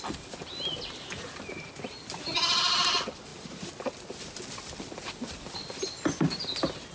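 Zwartbles lambs bleating twice, about five seconds apart: each a short, high, wavering call, the second near the end.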